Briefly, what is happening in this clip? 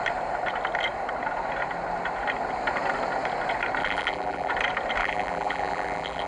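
Bicycle being ridden: a steady rushing of wind and tyres.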